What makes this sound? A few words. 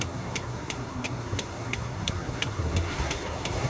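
car interior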